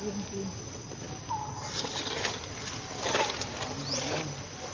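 Steady high-pitched insect drone, with a few short chirps spaced more than a second apart and faint rustles about halfway through.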